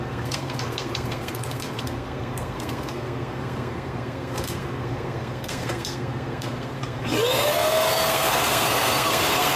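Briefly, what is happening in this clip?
Scattered clicks and knocks of a vacuum cleaner being handled.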